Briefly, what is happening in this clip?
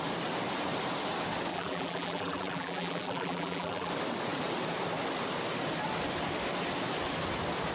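Small waterfall pouring over rocks into a pool: a steady, unbroken rush of water.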